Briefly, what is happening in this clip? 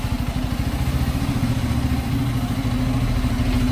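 Bajaj Pulsar N250's single-cylinder engine running near idle as the bike creeps along at walking pace, a steady, rapid even putter.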